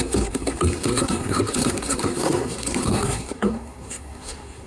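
Handling of a cardboard Manley valve spring box and a clear plastic parts tray: a quick, irregular run of clicks, taps and rustles that stops about three and a half seconds in.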